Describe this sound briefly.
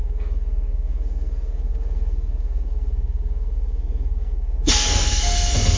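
Inside a Tobu 8000-series electric train car: a steady low electrical hum.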